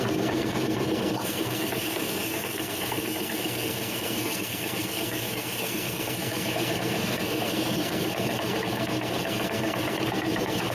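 1968 Kenmore 900 series top-loading washer, Whirlpool-built, in its spin cycle: the basket spinning with a steady motor and drive hum and a fast, even ticking rattle. About a second in it gets slightly quieter and a hiss comes in.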